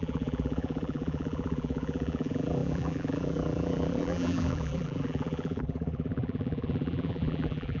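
Enduro dirt bike engine running at low revs with a fast, even pulse; the revs rise and fall a few times around the middle.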